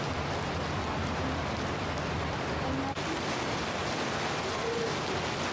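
Steady rain falling and splashing on a metal roof and hard paving, with a couple of brief breaks in the sound.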